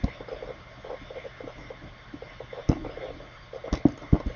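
Computer mouse clicking: a few sharp clicks, two at the start, one about three seconds in and a quick cluster of three near the end, over faint room hum.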